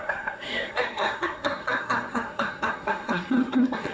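A man laughing hard and without a break, in a long run of quick ha-ha bursts, about four a second.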